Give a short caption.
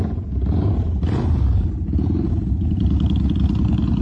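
Motorcycle engine running loud and low while the bike is ridden.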